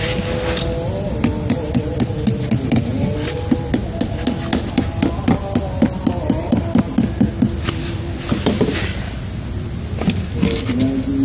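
Hammer tapping quickly and lightly, about two dozen strikes at around four a second, the last ones loudest, stopping about seven and a half seconds in.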